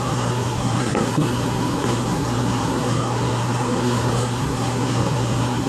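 Steady low electrical hum of room noise, with two short soft sounds in quick succession a little under one and a half seconds in.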